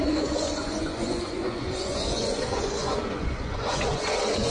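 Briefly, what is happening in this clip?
Electric e-bike motor whining, its pitch rising slowly as the bike gains speed, over a steady low rush of wind on the microphone.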